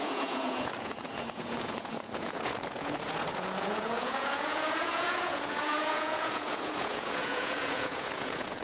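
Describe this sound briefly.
Motorcycle engine revving hard, its pitch climbing and falling again and again.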